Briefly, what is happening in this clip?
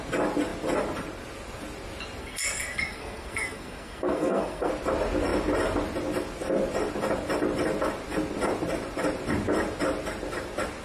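Shower hanging rods being screwed by hand onto the threaded inlets of a square rain shower head: a run of rapid small clicks and scrapes as the threads turn.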